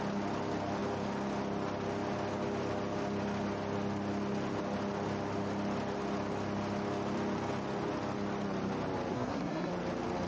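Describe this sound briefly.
Airboat-320 SE airboat's engine and air propeller running loud and steady.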